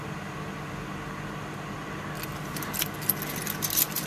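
Black-coated steel link bracelet of a Citizen AN3605-55X watch clicking and jingling softly as it is handled and turned in the fingers, starting a little past halfway in irregular small clicks over a faint steady hum.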